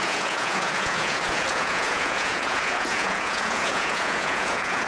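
Audience applauding, many people clapping steadily at a constant level.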